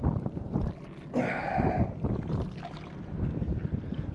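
Wet trap rope hauled hand over hand over the side of a boat, with wind buffeting the microphone and water splashing. Scattered knocks throughout, and a brief louder rasp about one and a half seconds in.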